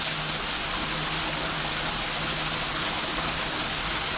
Cleveland Botanical Garden, East Blvd, Cleveland, OH, USA - Cleveland Botanical Garden Rainforest
This is the sound of the cascade inside the Costa Rica Glasshouse rainforest at the Cleveland Botanical Garden. Recorded on the Sony PCM-D50.
Ohio, United States, 31 January 2022